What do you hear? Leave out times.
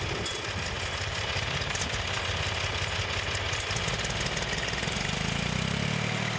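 Ursus C-360 3P tractor's three-cylinder diesel engine running steadily under load while mowing, with a deep, even drone.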